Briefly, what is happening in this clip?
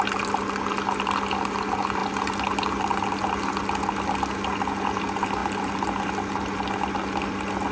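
Keurig single-serve coffee maker brewing.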